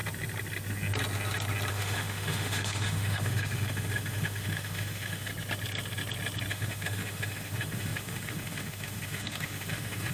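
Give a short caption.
EM gauge model train running along its track, heard from a camera riding on it: a steady electric motor hum with wheel rattle and a few sharp clicks over the rails.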